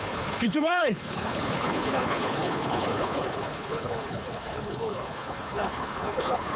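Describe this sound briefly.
Busy truck-yard background of voices.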